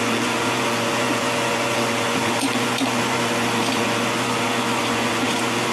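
Steady mechanical hum with a few fixed tones, broken by two sharp clicks about two and a half and three seconds in, from a plastic headlight housing and its wiring being handled.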